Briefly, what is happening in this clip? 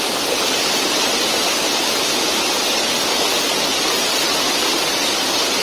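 Rushing water of a fast, shallow, rocky mountain stream, a steady rush with no pauses of its own.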